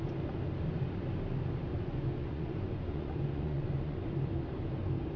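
Steady flight-deck noise of a Boeing 777 freighter on short final: a constant rush of airflow and engine noise with a low hum underneath.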